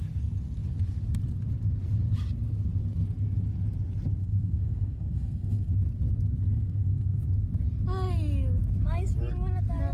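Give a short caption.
Steady low rumble of a car's engine and tyres heard from inside the cabin while driving.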